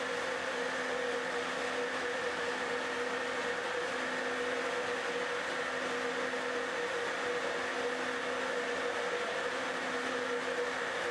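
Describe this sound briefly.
SuperFlow flowbench motors running steadily, moving air through the exhaust port of a ProComp 190cc cylinder head during a flow test: a loud, even whir with a constant hum.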